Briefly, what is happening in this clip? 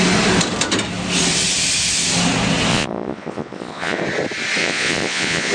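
Steam locomotive 25-026 of Slovenian Railways running, heard from on top of the engine: a dense noise of running gear and wheels rattling on the track. The sound changes abruptly several times.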